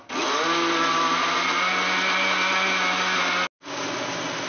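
Electric countertop blender running under load, grinding frozen mango pieces and condensed milk into a purée. Its motor stops for a moment, restarts and rises in pitch, then cuts out briefly near the end and runs on a little quieter.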